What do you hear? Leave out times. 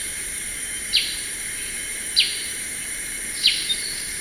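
Black-headed bulbul calls.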